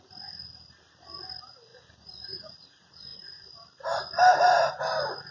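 A rooster crowing once, loud, starting about four seconds in and lasting about a second and a half.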